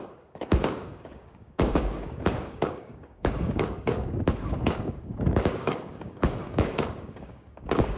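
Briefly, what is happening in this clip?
Star Trade F4 salute battery firing shot after shot.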